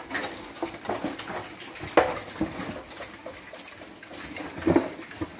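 Pigs eating wet mash from feed pans: irregular wet slurping and chomping, with a sharp smack about two seconds in and a few more near the end.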